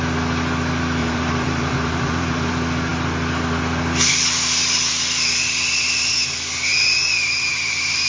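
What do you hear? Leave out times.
A steady low mechanical hum.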